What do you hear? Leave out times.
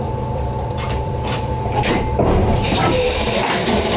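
Cab of a stopped electric train: a steady hum of on-board equipment with a few sharp clicks.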